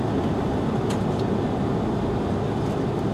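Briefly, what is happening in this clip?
Steady cabin noise of an Airbus A330-300 climbing out after takeoff: its Rolls-Royce Trent 700 engines and the rush of air, heard inside the cabin at a window seat over the wing. A few faint clicks sound over it.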